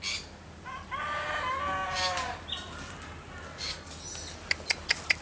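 A rooster crowing once, a call about two seconds long starting about half a second in, followed near the end by several short sharp clicks.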